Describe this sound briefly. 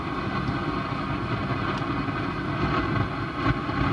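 A car running: steady engine and road noise.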